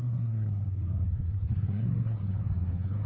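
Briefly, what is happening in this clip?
Big-bore ATV engine running hard, its pitch dipping and climbing again a few times as the throttle is worked.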